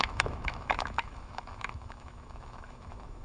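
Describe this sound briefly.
Heavy rain and wind: irregular ticks of raindrops striking the camera housing over a low wind rumble on the microphone.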